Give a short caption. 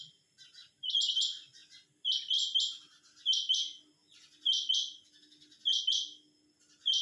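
Caged quails calling.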